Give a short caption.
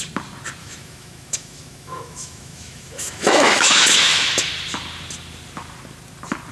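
Tennis rally on an indoor hard court: racket strikes on the ball and ball bounces, sharp and echoing in the hall, with sneakers squeaking on the court surface during the busiest stretch.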